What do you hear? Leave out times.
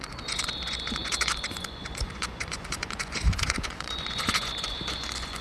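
Recorded birdsong played over a railway station's speakers.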